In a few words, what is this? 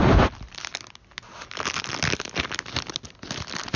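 plastic bag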